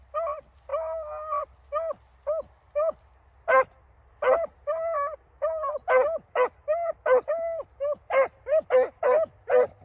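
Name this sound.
dog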